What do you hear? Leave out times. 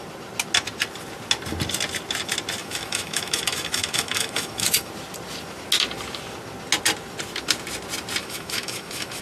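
Scattered sharp clicks and taps of an opened set-top box's metal case being handled and taken apart, with small screws and tools set down on the mat.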